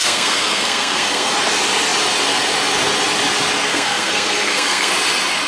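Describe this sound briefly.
Toshiba VCP-700S 750-watt bagless canister vacuum cleaner running steadily under suction.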